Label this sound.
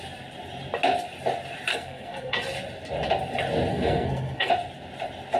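spatula stirring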